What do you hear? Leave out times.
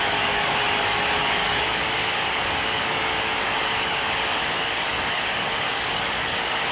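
Hennessey Venom GT's twin-turbo V8 and the rush of wind heard from inside the cockpit at about 270 mph.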